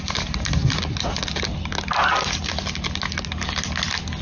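Small plastic accessory packet crinkling and crackling in the hands as it is opened, a steady patter of small irregular crackles.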